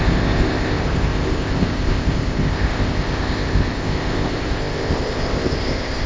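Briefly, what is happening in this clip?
Car driving steadily along a road: continuous low road and engine rumble without a break.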